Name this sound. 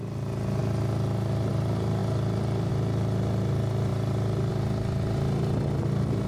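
outboard motor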